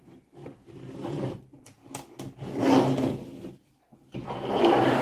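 Cardboard card and plastic toy pieces being handled and slid across a tabletop: rubbing and scraping in several bursts, loudest about two and a half seconds in and near the end.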